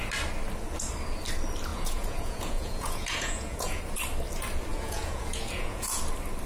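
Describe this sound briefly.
Forks clinking and scraping on plates as two people eat noodles, in irregular sharp clicks.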